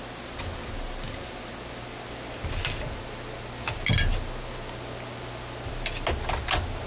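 Small tools and parts being handled on a workbench: a few sharp clicks and knocks. The loudest, about halfway through, carries a brief metallic ring, and a quick cluster of clicks follows near the end.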